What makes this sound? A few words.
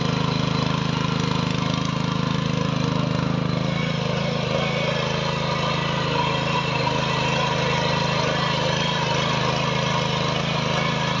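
power tiller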